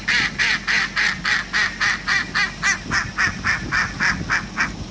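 A wild duck's recorded call played through a device speaker: a fast run of about eighteen short quacks, roughly five a second, that stops about four seconds in.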